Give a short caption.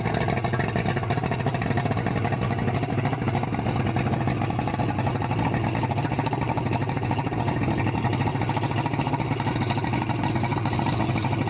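Yamaha VMAX 3.1-litre six-cylinder outboard engine running steadily, with no revving.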